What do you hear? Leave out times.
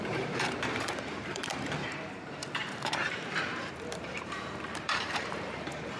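Dining-hall ambience: scattered short clinks and knocks of plates, cups and cutlery over a low murmur of voices.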